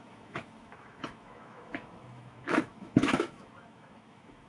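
A few soft, short clicks spaced about half a second apart, then two louder knocks or bumps close together around three seconds in, the second the loudest.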